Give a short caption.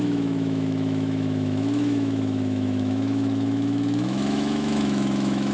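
Engine of a tube-chassis rock-crawler buggy revving under load as it climbs a steep dirt slope.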